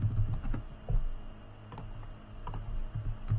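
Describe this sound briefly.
Computer keyboard keys and mouse buttons clicking.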